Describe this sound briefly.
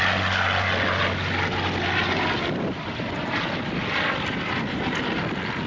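Supermarine Spitfire Mk I's Rolls-Royce Merlin V12 engine and propeller in display flight.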